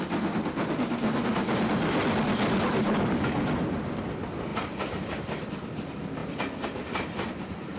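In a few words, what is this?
steam train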